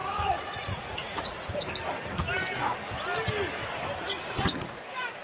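Basketball bouncing on a hardwood court and sneakers squeaking during live play, over steady arena crowd noise.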